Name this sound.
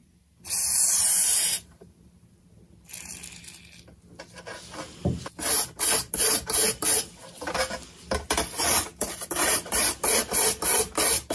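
knife scraping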